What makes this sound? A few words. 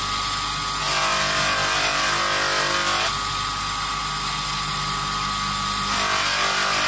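buffing wheel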